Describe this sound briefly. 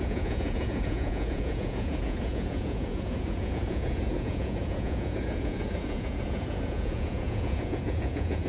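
Loaded trash train of blue container cars rolling steadily past: a continuous rumble of steel wheels on rail.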